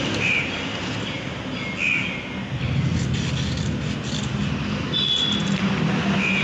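Scissors cutting through sheets of colour paper, quiet snips, while a bird gives a few short chirps in the background.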